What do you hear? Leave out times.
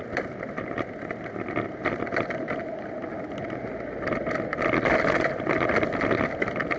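Steady rushing wind and road noise picked up by an action camera on a moving bicycle, with frequent small knocks from bumps in the road.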